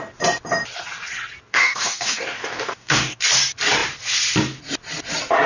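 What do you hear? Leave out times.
A run of food-prep sounds on a wooden cutting board: a knife slicing a cucumber in quick irregular strokes, and a spoon scraping and clinking in a glass bowl.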